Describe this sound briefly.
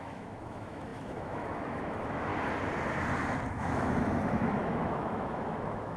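A motor vehicle driving past.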